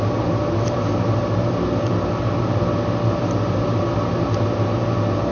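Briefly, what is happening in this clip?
Steady machine hum with several held tones, with faint scattered clicks of metal tweezers picking and placing tiny surface-mount parts.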